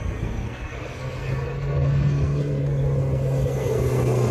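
Toyota Fortuner SUV engine pulling hard under load as it climbs a sand dune. It grows louder about one and a half seconds in and keeps building as it nears.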